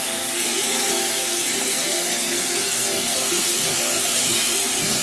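Grated bottle gourd sizzling steadily in hot ghee in a non-stick pan, just tipped in and starting to fry. A short sharp click right at the end.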